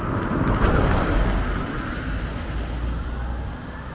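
A small kei van driving past close by. Its engine and tyre noise swell to a peak about a second in, then fade as it moves away.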